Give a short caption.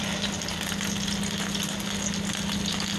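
Barbecue chicken sizzling on the hot grill plate of an open Ninja Foodi Smart XL Grill, an even crackle with scattered sharp pops, over a steady low hum.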